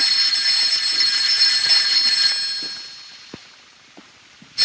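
Black desk telephone's bell ringing: one long ring that fades away, then a second ring starting near the end.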